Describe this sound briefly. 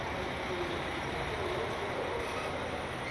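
KiHa 261 series diesel express train rolling slowly into the platform as it brakes to a stop.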